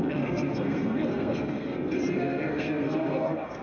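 Several people talking at once over a steady low rumble; the overall level drops a little near the end.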